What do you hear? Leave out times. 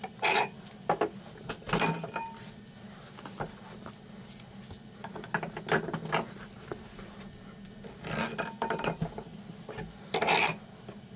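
Metal parts of a mini manual tire changer being handled and fitted: irregular clicks, clanks and scrapes as the red mounting/dismounting tool is set onto the threaded center post and its bar put in place.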